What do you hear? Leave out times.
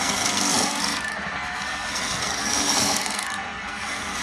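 Gouge cutting a spinning ash blank on a wood lathe: a continuous scraping hiss as shavings come off the wood.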